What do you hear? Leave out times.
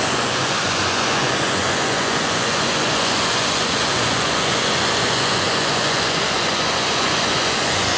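ANOVI 30S electric high-pressure washer (3 kW motor, 180 bar) spraying through its green 25-degree fan nozzle: a loud, steady hiss of the water jet striking weeds and pavement.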